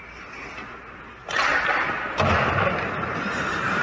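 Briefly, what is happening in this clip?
Ice hockey play at the net.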